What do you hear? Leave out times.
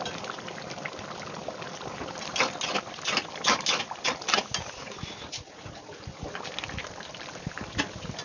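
Mutton curry bubbling in a kadai.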